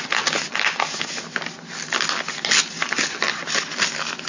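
Paper crinkling and tearing in short, irregular rustles: a birthday card's envelope being handled and opened.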